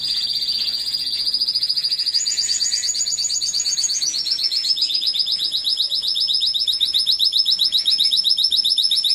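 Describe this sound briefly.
Caged Timbrado Español canary singing.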